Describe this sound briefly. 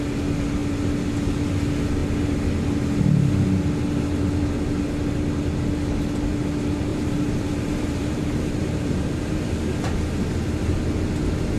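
Inside the cab of a Mitsubishi Fuso Fighter diesel truck driving on a wet road in rain.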